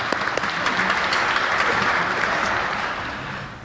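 Congregation applauding, many hands clapping together, fading out over the last second and a half.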